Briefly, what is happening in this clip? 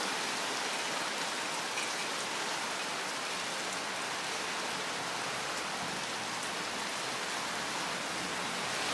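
Steady rain falling, a dense even hiss.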